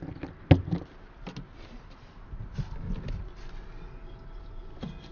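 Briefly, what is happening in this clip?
Handling clatter at a camper van's exterior gas locker.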